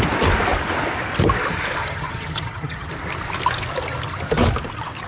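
Irregular knocks and clatter of things being handled, the loudest a little under one and a half seconds in and another about four and a half seconds in, over a steady low rumble.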